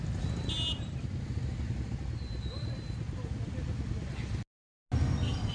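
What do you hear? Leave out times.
A group of motorcycles, a Royal Enfield Bullet among them, running and moving off together with a dense engine rumble.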